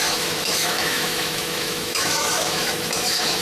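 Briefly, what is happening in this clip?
Chopped onions with ginger-garlic paste and turmeric sizzling in hot oil in a kadhai: the masala is being fried (bhuna) for the base.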